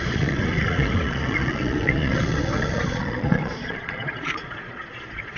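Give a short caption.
Scuba diver breathing through a regulator underwater.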